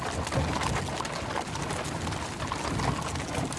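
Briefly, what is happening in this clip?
Low steady rumble with scattered faint clicks and creaks, as of a wooden carriage rolling along, heard from inside the cab.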